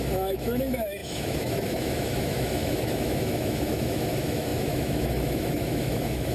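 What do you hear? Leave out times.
Steady rush of air over a glider in flight, heard from inside the cockpit.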